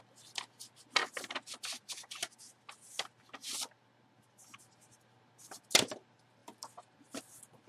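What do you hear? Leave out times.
Paper envelope handled and opened by gloved hands: intermittent rustling and crinkling of paper with scattered sharp clicks and scrapes, over a faint steady low hum.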